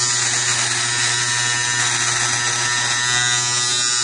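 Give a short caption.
Philips BT1212/15 cordless beard trimmer running with a steady electric buzz as its blade trims beard stubble along the chin and jaw.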